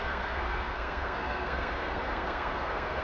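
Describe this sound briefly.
Container train wagons rolling away along the track.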